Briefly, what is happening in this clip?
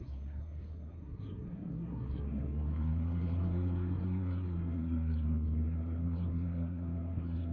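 Garbage truck's diesel engine pulling away.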